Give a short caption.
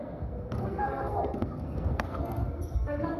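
Floorball players shouting and calling to each other in a large echoing sports hall, over frequent sharp knocks of sticks on the plastic ball and footfalls on the wooden court.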